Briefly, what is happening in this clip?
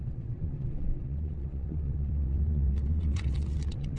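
Road and engine noise heard inside a moving car's cabin: a steady low rumble.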